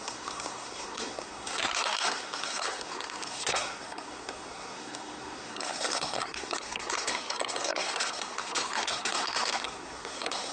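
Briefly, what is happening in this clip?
Clear plastic packets of coiled ABS filament crinkling as they are handled and shuffled, on and off, with a few quieter stretches.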